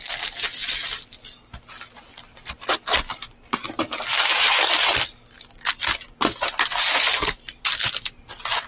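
Wrapping torn off a trading-card box and wrapped card packs crinkling as they are handled and lifted out, in several bursts of tearing and rustling with small clicks between.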